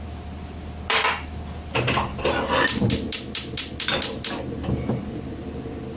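A sharp knock, then a gas stove burner being lit: a quick run of about eight igniter clicks, some five a second, as the flame catches.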